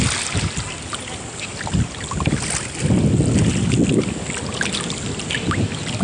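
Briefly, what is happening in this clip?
Floodwater sloshing and splashing as people wade through it, with wind buffeting the microphone.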